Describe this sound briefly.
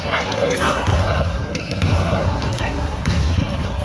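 Basketball being dribbled and bounced on a wooden gym floor during live play, heard as repeated low thuds, with players' voices calling out across the hall.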